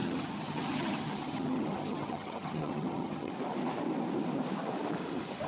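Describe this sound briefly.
Wind rushing over the microphone and a steady swish of snow as the camera operator slides downhill behind a snowboarder.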